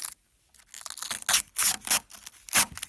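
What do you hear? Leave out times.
Clear protective plastic film being peeled off a roof vent's plastic lid, crinkling and crackling in short, irregular bursts.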